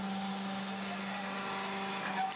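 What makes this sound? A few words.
hydraulic pump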